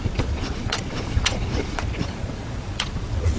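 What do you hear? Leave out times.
A man eating close to a microphone: chewing a mouthful of shredded cabbage salad.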